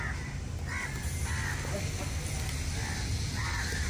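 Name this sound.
animal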